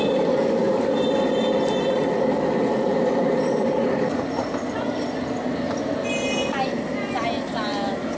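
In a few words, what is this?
wok utensils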